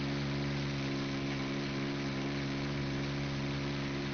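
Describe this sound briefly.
Mini dumper's engine running at a steady speed while the machine drives with a load of rocks in its skip; a loud, even engine note that holds one pitch.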